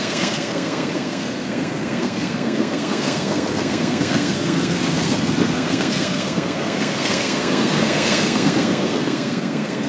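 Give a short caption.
Double-stack intermodal container train passing at speed: a steady rumble of steel wheels on rail from the loaded well cars, with irregular clickety-clack clicks over the rail joints.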